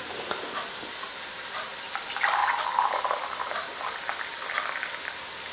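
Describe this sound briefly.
Mushrooms, leeks and red onions frying with a gentle sizzle in a pot.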